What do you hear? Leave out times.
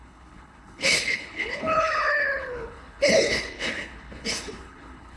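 Domestic cat meowing.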